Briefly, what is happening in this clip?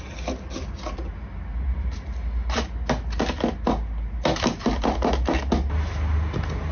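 Spoon clinking and tapping as ground coffee is spooned into the paper filter of a drip coffee maker, with a run of quick taps.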